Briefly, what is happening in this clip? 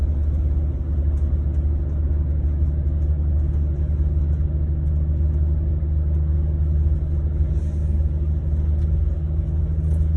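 Scania double-decker coach running steadily along a highway, heard inside the cabin as a deep, even engine drone with road rumble.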